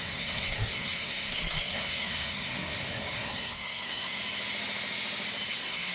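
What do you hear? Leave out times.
Band sawmill running steadily while it rips kenanga-wood boards into strips, a constant machine drone with the blade cutting through the wood.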